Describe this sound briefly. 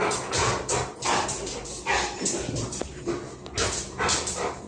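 A dog panting hard in quick, noisy breaths as it jumps up, eager for a treat held above it.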